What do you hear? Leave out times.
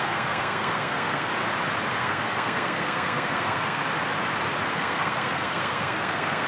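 Steady rush of flowing river water, an even noise that stays at one level throughout.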